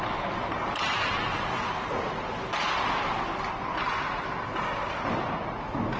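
Youth ice hockey play echoing in an indoor rink: skates scraping on the ice under a steady hiss, with two sharp knocks about a second and nearly two and a half seconds in that ring on in the hall.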